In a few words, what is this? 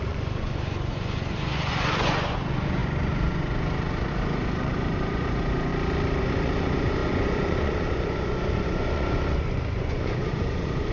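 motorcycle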